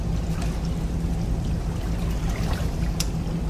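Hot water of a foot bath flowing and trickling steadily, with a sharp click a little over two and a half seconds in.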